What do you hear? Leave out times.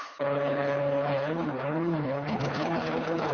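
Engine of a radio-controlled racing hydroplane running at speed: a high buzzing note whose pitch wavers up and down.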